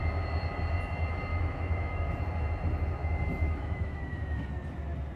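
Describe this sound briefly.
Norfolk Southern diesel locomotive passing with its train.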